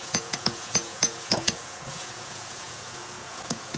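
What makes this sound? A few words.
hammer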